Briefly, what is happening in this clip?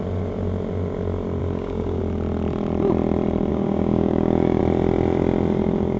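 Motorcycle engine running under way, heard from the rider's helmet with wind rush.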